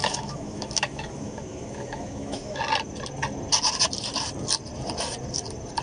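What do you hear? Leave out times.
Kitchen knife shaving and scraping at the fibrous husk of a tender coconut.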